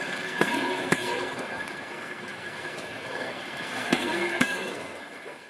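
Passenger coaches passing close by, with steady wheel and rail noise and pairs of sharp wheel clicks over the track, each pair about half a second apart. The last coach goes by and the sound fades as the train draws away near the end.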